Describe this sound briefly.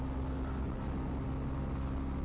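KTM Duke 250's single-cylinder engine running hard at highway speed.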